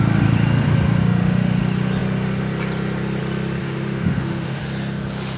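Farm tractor engine running at a steady speed, slowly growing fainter.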